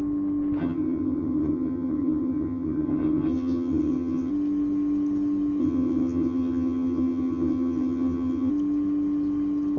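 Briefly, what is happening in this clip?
A steady, unchanging hum.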